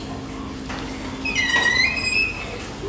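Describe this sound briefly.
Hilti SFC 22-A brushed cordless drill boring a 22 mm auger bit into a log, heard faintly.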